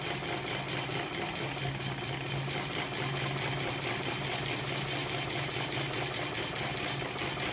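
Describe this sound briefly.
Homemade magnet-motor rig running steadily: steel rotor drums spinning on their shaft alongside a small electric motor, giving a steady hum with a fast, even ticking.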